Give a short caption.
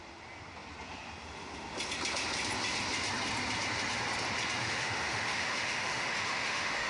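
Electric MEMU train sounding its horn briefly.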